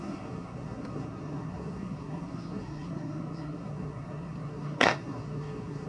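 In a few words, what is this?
hum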